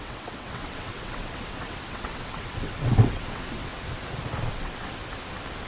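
Steady background hiss of stream audio, with a faint muffled low sound about three seconds in and another weaker one shortly after.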